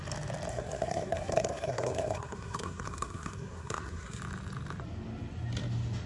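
Water poured in a steady stream into a glass French press over coffee grounds, rising in pitch as the press fills, and stopping about five seconds in.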